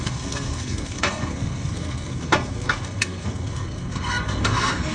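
Hoy tod (crispy shellfish omelette) sizzling in hot oil in a pan while metal spatulas turn it. There are several sharp clinks of spatula on pan between about one and three seconds in, then scraping near the end as the golden, crisp batter is scraped up off the pan.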